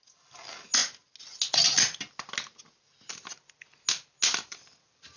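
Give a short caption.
Sharp clicks and knocks of tools at the solder side of an LCD monitor's circuit board.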